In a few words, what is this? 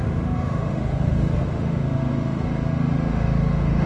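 small engine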